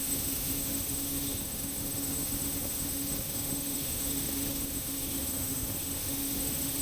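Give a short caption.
Locust quadcopter's electric motors and propellers buzzing at a steady pitch in flight, heard from the onboard camera, with a low rumble of wind noise underneath.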